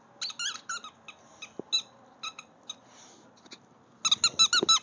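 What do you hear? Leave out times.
A dog's squeaky toy being squeaked over and over as the dog chews it.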